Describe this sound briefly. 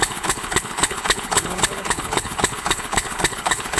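Single-cylinder stationary diesel pump-set engine idling, with an even, slow beat of sharp firing knocks.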